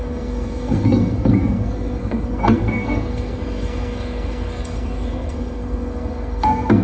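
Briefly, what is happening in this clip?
Steady machine hum, with metal clinking and knocking a few times throughout as parts are handled.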